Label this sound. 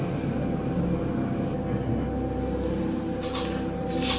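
marker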